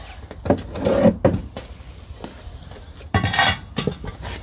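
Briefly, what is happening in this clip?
A small hand tool scrapes and knocks on a cast-iron Dutch oven lid as ash and coals are cleared off it. A few separate scrapes.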